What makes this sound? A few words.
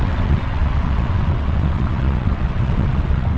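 car horn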